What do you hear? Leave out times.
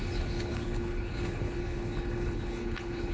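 Outdoor background noise.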